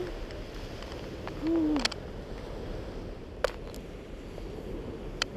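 Steady sea surf and wind noise, with a short hooted "ooh" from a person about one and a half seconds in, rising and falling in pitch, and a few sharp clicks.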